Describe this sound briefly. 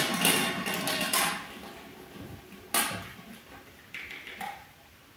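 Plastic draw capsules rattling and clicking against each other and the glass as a hand stirs them in a glass fishbowl.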